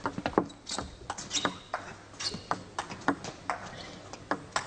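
Table tennis rally: the plastic ball clicking off bats and table in a long, irregular run of sharp clicks, several a second, as an attacker and a chopping defender trade shots.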